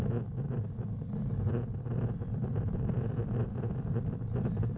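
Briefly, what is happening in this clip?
Steady low rumbling noise of wind and road on a bicycle-mounted camera's microphone while riding, with no distinct events.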